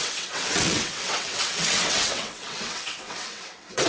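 Cardboard scraping and rustling as a large shipping box is lifted off the packed appliance, with a louder knock about a second in and another near the end.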